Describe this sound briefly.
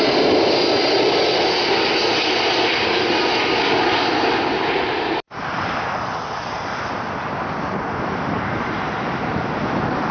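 Jet airliner engines on landing approach.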